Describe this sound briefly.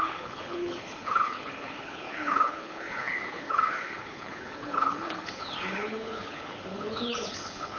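Birds calling.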